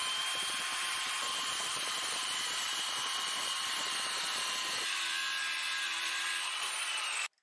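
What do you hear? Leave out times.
Angle grinder cutting through a steel angle profile clamped in a vise.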